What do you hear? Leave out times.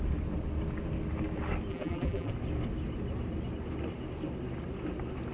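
A boat engine drones steadily out on the river under a low rumble of wind on the microphone.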